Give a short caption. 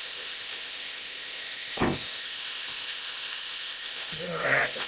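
Butter sizzling steadily as it melts in the cups of a silicone egg mold on a Blackstone 17-inch electric griddle set to 350°F, with a few sharp pops.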